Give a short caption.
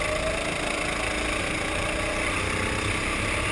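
Go-kart engine running under race load, heard from a helmet-mounted camera, its pitch rising and falling as the kart accelerates and lifts through corners.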